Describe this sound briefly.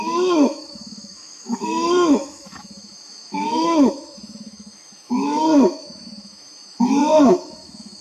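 Adult male orangutan giving a long call.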